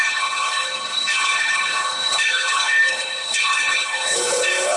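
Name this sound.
locomotive bell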